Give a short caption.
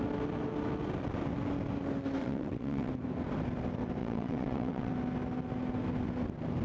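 Sport bike engine heard from on the bike at high revs.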